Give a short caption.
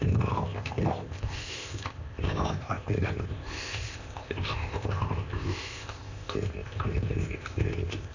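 French bulldog gnawing on a lamb bone.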